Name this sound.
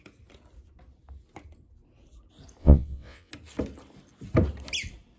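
squeaky toy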